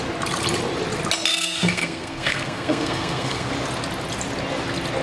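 Tap water running and splashing into a stainless steel sink as a stainless steel bowl is rinsed and emptied, with a few brief clinks about a second in.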